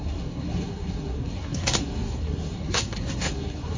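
Pages of a glossy magazine being handled and turned, with about three short, crisp paper rustles in the second half over a low steady background hum.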